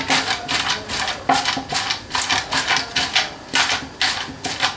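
A hot, flaky lachha paratha being pushed and patted from both sides by hand. Its crisp layers crunch and rustle in quick strokes, about three a second, as they are loosened and opened up.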